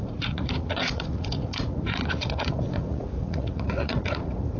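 Irregular small metal clicks and ticks of a countersink drill bit with an adjustable depth-stop collar and spring being handled at a cordless drill's chuck. The sharpest clicks come about one second and just under two seconds in.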